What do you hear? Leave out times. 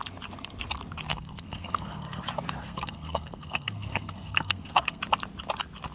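Small dog eating wet chicken porridge from a bowl: a fast, irregular run of small wet chewing and smacking clicks.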